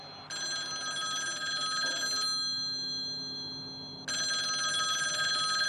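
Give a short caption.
Rotary-dial desk telephone's bell ringing for an incoming call.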